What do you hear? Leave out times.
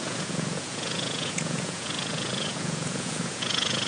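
A nursing mother cat purring softly in slow, even pulses.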